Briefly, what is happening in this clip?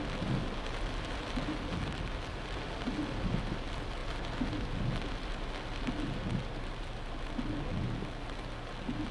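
Heavy rain falling on a car's windshield and roof, heard from inside the car as a steady hiss.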